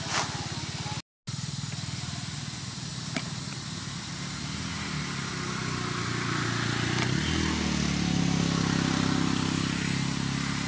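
A motor vehicle's engine running steadily, growing louder to a peak about eight seconds in as it passes by, then easing off. Two short clicks come near the start, and the sound cuts out completely for a moment at about two seconds.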